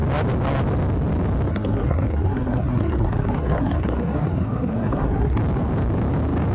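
Motorcycle engine running as the bike is ridden over a rough dirt track, a loud, dense low rumble with wind buffeting the microphone.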